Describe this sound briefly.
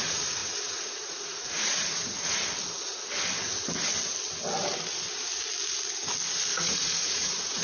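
Butter sizzling and frying on a hot iron tawa under a paratha, with repeated scraping strokes as the butter is spread and the paratha is pressed and turned on the griddle.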